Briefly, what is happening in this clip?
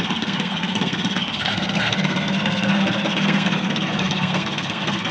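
Fishing boat's engine running steadily.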